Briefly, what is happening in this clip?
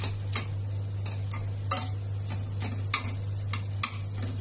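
Perforated stainless-steel spatula scraping, tapping and stirring crumbled paneer in a nonstick kadhai, in irregular clicks and scrapes, over a steady low hum.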